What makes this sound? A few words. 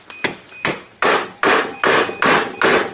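hammer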